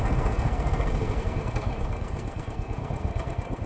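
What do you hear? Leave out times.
Royal Enfield Bullet single-cylinder engine running under way while riding, with road and wind noise.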